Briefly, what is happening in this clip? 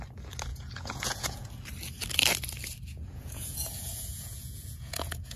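Paper drink-mix packet crinkling and tearing as it is opened and handled.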